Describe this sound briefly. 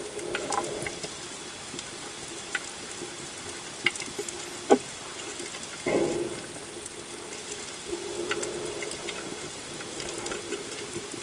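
Underwater sound through a camera housing.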